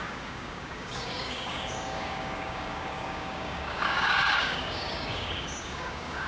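Forest ambience: brief high chirps and calls from small birds, over a steady low rumble. A short harsh, noisy burst about four seconds in is the loudest sound.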